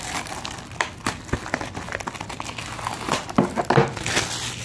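Thin clear plastic shrink-wrap being peeled off a cardboard trading-card box, crinkling irregularly, with a few sharper crackles about three to four seconds in.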